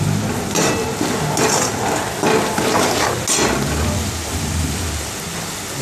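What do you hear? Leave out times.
Onion, chilli and curry-leaf masala sizzling steadily in oil in a metal kadai.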